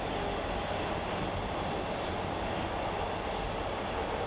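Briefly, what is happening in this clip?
Inside a TTC Bombardier T1 subway car running through a tunnel: a steady rumble and rush of wheels on rail, with a few faint clicks.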